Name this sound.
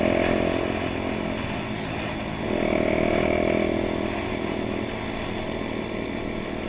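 minibike engine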